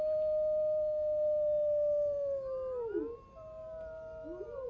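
Several wolves howling together. One long, steady howl slides down in pitch about three seconds in, a second long howl starts soon after, and other howls rise and fall over them.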